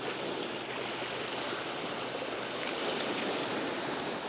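Steady wash of small waves breaking against the rocks of a jetty.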